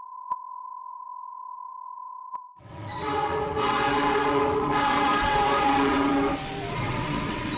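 A steady 1 kHz test tone for nearly three seconds, then a diesel-electric locomotive's horn sounding a long, loud multi-note chord as the train passes, over engine and rail noise.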